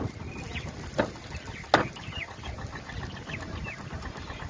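Birds chirping in short falling calls, with three sharp knocks about a second apart, the last one the loudest.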